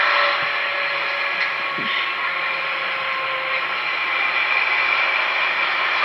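Steady running noise of a moving road vehicle heard from inside it, an even rush with a few faint steady whining tones.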